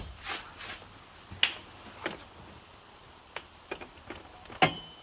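Irregular sharp knocks and clicks of a steel roll-cage bar being wedged into place inside a car body. A strong one comes about one and a half seconds in, and the loudest comes near the end with a brief metallic ring.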